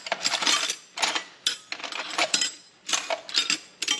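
Steel combination spanners clinking and clattering against each other as a gloved hand rummages through a tool-cart drawer, a quick irregular series of metallic clinks.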